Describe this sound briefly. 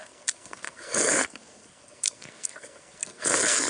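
A person eating fish off a leaf with her mouth at the food, close up.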